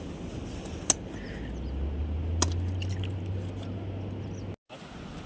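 Two sharp clicks about a second and a half apart: a life jacket's plastic buckles snapping shut, over a low steady rumble. The sound drops out briefly near the end.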